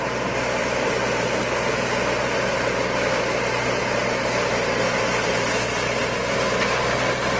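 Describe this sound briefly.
Baroness LM320AF ride-on four-wheel-drive mower running steadily while its front cutting deck mows through tall dry grass.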